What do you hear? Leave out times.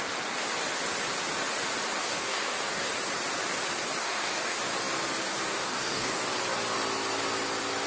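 Single-cylinder Briggs & Stratton lawnmower engine running wide open on oxygen and fuel with no throttle butterfly: a loud, steady high-revving howl with a strong hiss.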